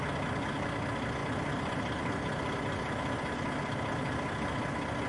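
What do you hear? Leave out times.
Bus engine idling steadily, a constant low hum with a thin steady high whine on top.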